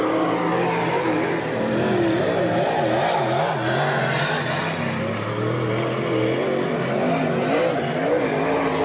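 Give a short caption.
Several dirt late model race cars' V8 engines at racing speed, overlapping, their pitch rising and falling again and again as the cars lift for the turns and accelerate out of them.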